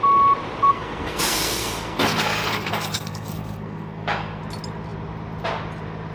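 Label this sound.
tow truck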